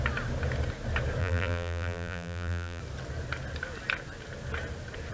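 Outdoor ambience: a fluctuating low rumble of wind on the microphone, with scattered faint ticks and a sharper tap about four seconds in.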